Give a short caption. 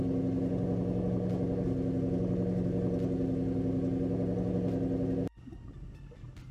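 A Lexus 3UZ-FE 4.3-litre V8, swapped into a Mercedes C230 Kompressor coupe, idling steadily through its newly fitted twin-tip exhaust.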